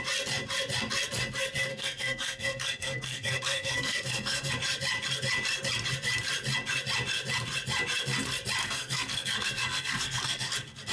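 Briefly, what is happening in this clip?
Hacksaw blade in a homemade rebar frame sawing through a thin steel rebar clamped in a vise, with rapid, even back-and-forth strokes of the blade's teeth scraping the steel.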